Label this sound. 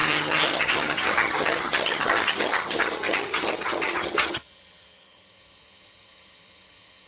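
applause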